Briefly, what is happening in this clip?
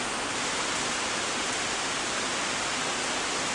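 Steady light rain: an even hiss of many small raindrops.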